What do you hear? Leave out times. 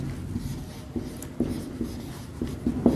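Marker pen writing on a whiteboard: short, irregular scratching strokes as a few words are written.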